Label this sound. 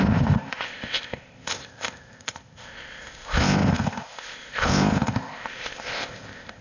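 chainsaw starter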